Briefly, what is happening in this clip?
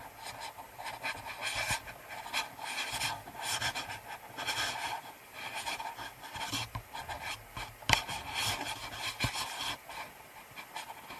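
Footsteps crunching and scraping over snow-covered rocks on a downhill walk, mixed with close rubbing and handling noise against the microphone.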